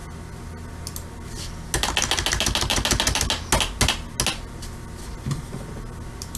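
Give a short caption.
Computer keyboard typing and mouse clicks: scattered single clicks.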